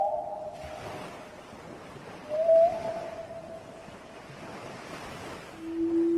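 Three drawn-out whale calls: the first two glide up and then hold, and the third, near the end, is a lower, steady tone. Wind on the microphone and lapping sea water run underneath.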